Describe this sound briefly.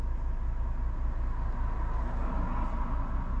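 Car driving at speed on a motorway: a steady low rumble of engine and tyre noise.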